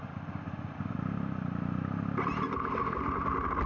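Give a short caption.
KTM EXC enduro motorcycle engine running continuously as the bike rides a rough dirt trail, heard close from the bike itself.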